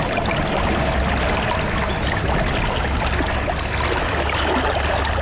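Running water: a steady rushing flow with many small splashes and trickles.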